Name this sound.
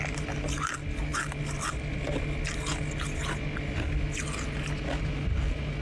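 freezer frost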